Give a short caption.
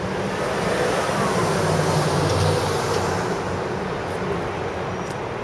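City street traffic.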